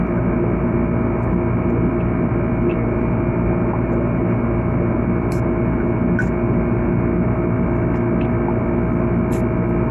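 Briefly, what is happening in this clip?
A steady hum made of several unchanging tones, with faint, scattered small clicks over it.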